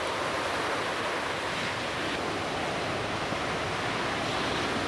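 Ocean surf: a steady rush of breaking waves and whitewater, with no single crash standing out.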